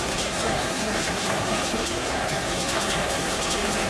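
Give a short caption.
John Deere 6300 tractor's diesel engine running steadily as it pulls and drives a John Deere 328 small square baler, with the baler's pickup and plunger clattering in a steady rhythm while it bales hay.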